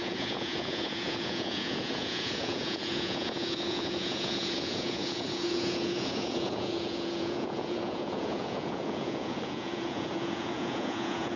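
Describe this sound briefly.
Helvetic Airways Embraer regional jet taxiing close by, its turbofans running with a steady hum and a high whine.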